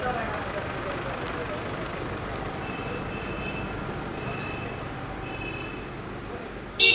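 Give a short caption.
An SUV moving off slowly among voices and traffic noise.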